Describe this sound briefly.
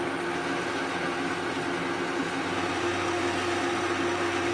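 Milling machine spindle running with a face mill cutting across a brass workpiece: a steady machine hum under a constant cutting noise.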